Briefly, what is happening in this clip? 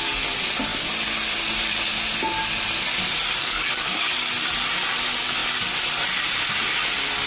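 Raw rice, diced meat and broccoli sizzling in a hot non-stick frying pan with a steady hiss, stirred with a spatula, which makes a few faint scrapes.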